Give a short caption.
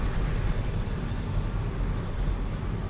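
Steady low rumble of road and engine noise from a car driving along a city street, heard from inside the car.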